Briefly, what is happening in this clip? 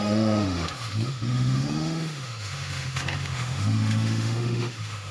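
Suzuki Jimny off-roader's engine revving up and down repeatedly under load as it crawls up a rough dirt trail, the pitch rising and falling with each push of the throttle.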